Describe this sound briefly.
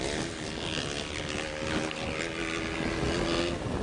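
Suzuki V-Strom 650's V-twin engine running on the move.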